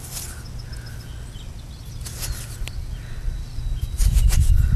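Low, uneven rumbling noise on the microphone, growing stronger about four seconds in, with a few faint bird chirps and brief rustles of fingers working in dirt and grass.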